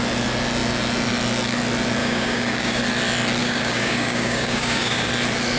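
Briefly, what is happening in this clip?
Cordless electric pet clippers running with a steady hum as they shave a matted cat's coat.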